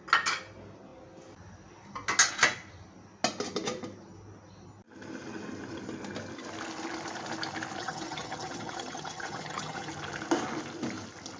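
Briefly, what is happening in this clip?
A steel ladle clinking and scraping against an aluminium cooking pot as thin curry is stirred, with some liquid sloshing.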